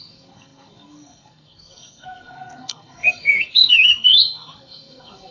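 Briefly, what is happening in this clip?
Oriental magpie-robin (kacer) singing.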